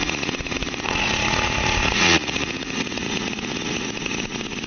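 Topsun 23cc two-stroke brush cutter engine running just after a pull-start test. It is revved up briefly about a second in, then drops back to a steady idle.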